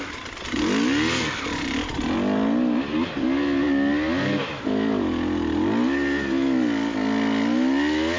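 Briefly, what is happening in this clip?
KTM dirt bike engine running close by and being revved, its pitch rising and falling over and over.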